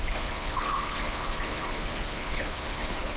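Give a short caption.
Night-time bush ambience: a steady hiss.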